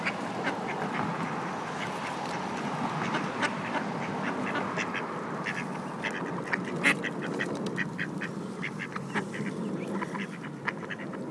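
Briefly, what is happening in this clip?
A flock of ducks and ducklings feeding on bread crumbs: a continuous chatter of soft quacks, with many quick clicks of bills pecking crumbs off the pavement.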